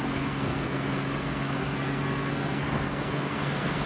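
1966 Ford Mustang convertible cruising at a steady speed: a steady low engine drone under tyre and wind noise.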